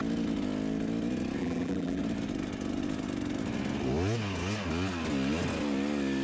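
Husqvarna dirt bike engine fires up suddenly and runs at a steady speed. From about halfway it revs up and down repeatedly as the bike is ridden off.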